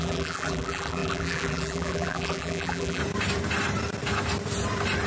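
Pen scratching on paper in short, irregular strokes as equations are written out, faint, over a low steady hum.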